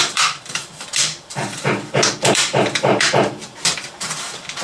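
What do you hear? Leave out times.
Plastic clips of a Samsung NP550 laptop's case snapping loose as it is pried apart by hand, a dozen or so sharp clicks, the loudest sounds.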